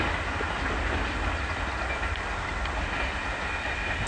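Passenger train receding down the line, its coaches' wheels running on the rails with a steady low rumble and a few sharp clicks, slowly growing fainter.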